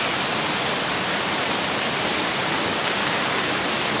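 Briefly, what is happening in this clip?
Light rain ambience: a steady hiss of falling rain with an insect chirping in an even, rapid pulse throughout.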